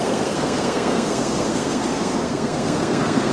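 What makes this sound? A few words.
ocean waves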